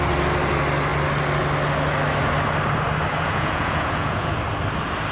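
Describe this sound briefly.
Steady engine drone with a broad hiss from an aircraft tow tractor pulling an Airbus A321neo along the apron.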